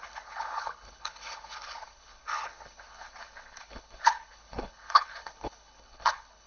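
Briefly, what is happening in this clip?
Matches struck against a matchbox: soft scraping and rustling first.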